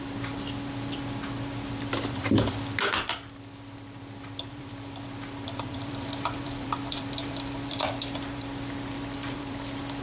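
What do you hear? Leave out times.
Small metallic clicks and taps of a screwdriver and small steel parts being worked on a Rolleiflex Automat TLR camera body, refitting the lug that holds the film door.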